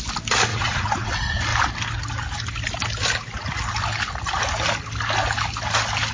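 Shallow river water splashing and trickling as a fishing net is hauled and gathered by hand, with irregular splashes. A steady low hum runs underneath.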